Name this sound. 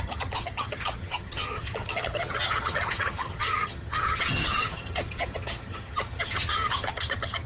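bird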